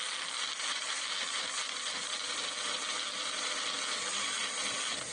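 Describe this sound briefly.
Magic Bullet personal blender running steadily, its blades puréeing a liquid mixture of fried vegetables, cream and water.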